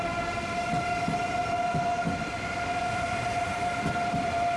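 Eurostar high-speed electric train running by at steady speed, its traction motors giving a steady high whine with several overtones. Irregular low thuds from the running gear sound underneath.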